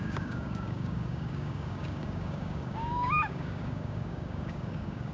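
Baby long-tailed macaque crying: a short falling call at the start and a louder rising call that breaks upward about two and a half seconds in, the cries of an infant left without its mother. A steady low hum runs underneath.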